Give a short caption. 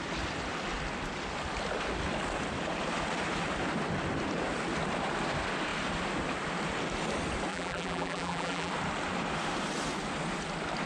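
Steady wash of sea waves at a breakwater, swelling and easing gently, with wind noise on the microphone and a few small handling clicks.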